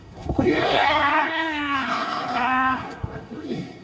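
A sharp smack about half a second in, then a man's long, drawn-out yell, falling in pitch, with a shorter shout near the end.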